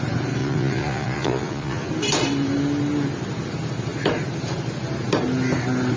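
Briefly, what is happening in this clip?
A cleaver chopping fresh beef on a wooden stump chopping block: about five sharp, separate chops at uneven intervals, over a steady low background hum.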